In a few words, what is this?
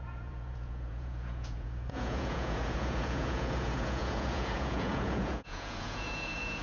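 scissor lift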